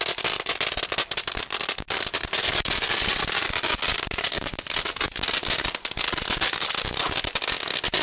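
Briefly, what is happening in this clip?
A blixtband firecracker strip going off.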